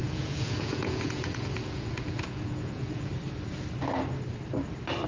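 A few light clicks and knocks from hands working at the oil filler cap on a Ford Ranger 3.2 diesel engine, about a second in, about four seconds in and again about five seconds in, over a steady low hum.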